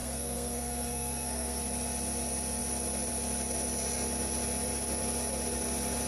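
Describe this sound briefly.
CNC milling machine cutting a connecting-rod blank on an adaptive clearing toolpath: a steady machine hum and whine from the spindle and drive motors that grows gradually louder.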